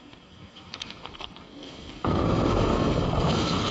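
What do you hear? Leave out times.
Steady rush of wind on an action camera's microphone and a snowboard sliding over packed snow during a downhill run.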